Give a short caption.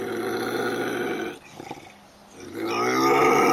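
An animal's voice.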